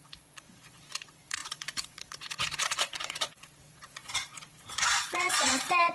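Small paper sachet being crinkled and torn open by hand, a quick run of crackles. About four and a half seconds in, a child's voice starts.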